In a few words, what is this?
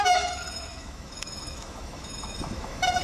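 train horn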